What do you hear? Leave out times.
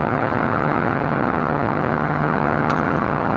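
Steady rush of a fast-flowing river over rocks.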